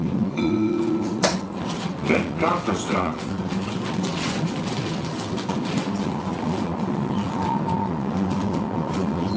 Ten Katestraat, Amsterdam, Niederlande - 90s - Ten Katestraat
Tram, Amsterdam, Straßenbahn, Line 17 Lijn 17
Amsterdam, Netherlands